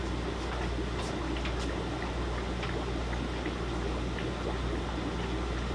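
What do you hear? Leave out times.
Steady bubbling and water noise from the fish room's air-driven aquarium filters, over a low steady hum.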